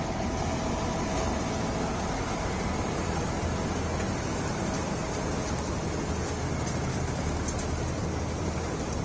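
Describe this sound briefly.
John Deere 5310 tractor (55 hp) running steadily under heavy load while driving a tractor-mounted combine harvester through tall, tough white corn stalks. The hard stalks keep loading the machine and jamming its reel.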